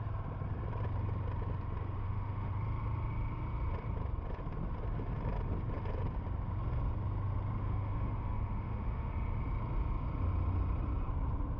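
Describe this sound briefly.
Honda CG 150 Fan's single-cylinder four-stroke engine running steadily as the motorcycle rides a rough, dry dirt road, with road noise and occasional knocks from bumps.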